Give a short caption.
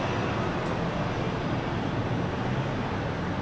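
Steady outdoor ambience over an open soccer pitch.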